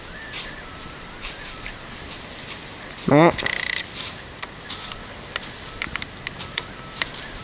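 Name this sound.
bow shot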